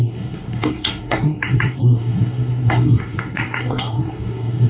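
About ten faint, irregularly spaced clicks, some in quick runs, over a low steady hum.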